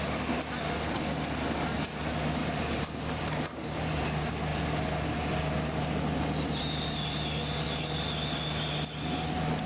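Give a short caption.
Sany SR150C hydraulic rotary piling rig's diesel engine running steadily with a low hum.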